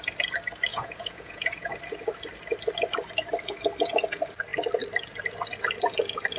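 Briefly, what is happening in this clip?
Aquarium water bubbling and trickling: a dense, irregular patter of small drips and pops over a steady low hum.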